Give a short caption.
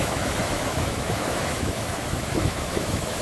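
Ocean waves surging and breaking in a steady wash that rises and falls in long swells, with wind buffeting the microphone.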